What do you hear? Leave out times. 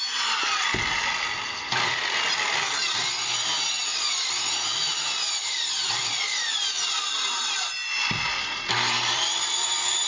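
Porter-Cable circular saw cutting through OSB, the motor's whine dipping and recovering under load.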